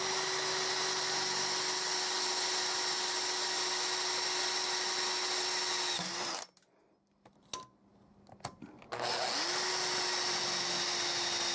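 Electric drill boring a small tapping-size hole for an M5 thread into an aluminium leg tube and bar. The drill runs at a steady whine, winds down and stops about halfway, then after a couple of seconds with a few light clicks spins up again and runs on.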